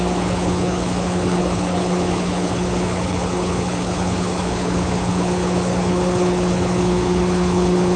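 Steady machine hum from powered shop equipment: one low, constant hum tone under a fan-like hiss, with a fainter higher whine that grows somewhat louder in the second half.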